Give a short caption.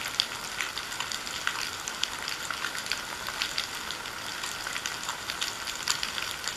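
Underwater ambience picked up by a submerged camera on a rocky, kelp-covered seabed: a constant crackle of scattered sharp clicks over a steady hiss.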